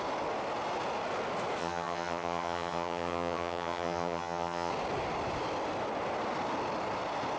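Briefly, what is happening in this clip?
A container freight train hauled by an EH200 electric locomotive passing at speed.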